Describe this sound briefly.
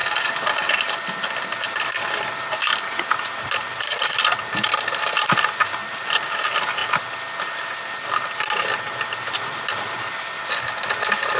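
Irregular metallic clicks and clinks of screwdrivers and M4 screws being driven into a thin metal mounting panel as components are screwed down to it.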